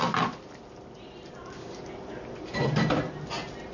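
Kitchenware clatter: a loud, scraping knock right at the start as the chicken is scraped from a bowl into the saucepan and the bowl is pulled away, then a second knock and scrape of the spatula in the pan about three seconds in.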